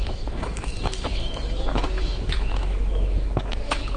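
Close-miked eating sounds of rice and dal eaten by hand: irregular wet chewing clicks and lip smacks, mixed with fingers squishing and mixing rice on a steel plate.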